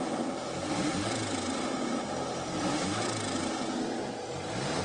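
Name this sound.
car engine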